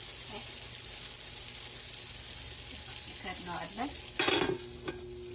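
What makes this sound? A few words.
griddle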